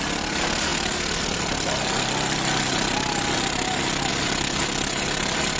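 The homemade aircraft's small 16-horsepower petrol engines running steadily and loudly, spinning its wooden propellers.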